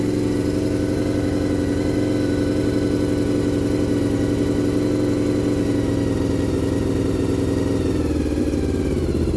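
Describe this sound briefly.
Honda VFR750F's V4 engine idling steadily through a Delkevic aftermarket silencer, still cold and running on full choke.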